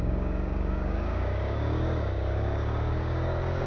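Honda NC700X's 670 cc parallel-twin engine, through an aftermarket Akrapovic exhaust, pulling at full throttle with its pitch rising. The pitch drops about two seconds in as the DCT dual-clutch gearbox shifts up by itself, then starts climbing again.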